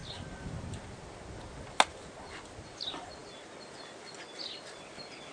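A trowel picking and scraping old mortar and dirt from between the stones of a stone wall, with two sharp knocks of metal on stone, about one and a half seconds in and near the end. Small birds chirp in the background.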